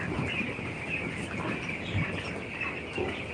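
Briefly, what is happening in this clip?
A large flock of young broiler chickens cheeping together: a steady, fairly faint chorus of many overlapping high peeps.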